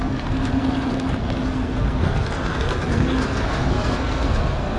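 City street traffic noise: a steady low engine hum over a continuous rumble.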